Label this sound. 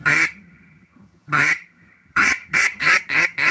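duck call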